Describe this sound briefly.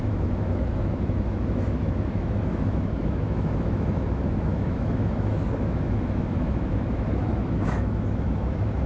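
Aprilia RSV4 RF motorcycle ridden at a steady speed: a loud, steady rush of wind and road noise on the microphone, with the V4 engine running underneath.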